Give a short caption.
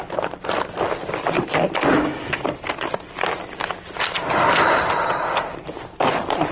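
Papers and envelopes rustling and crinkling as they are rifled through by hand in a search.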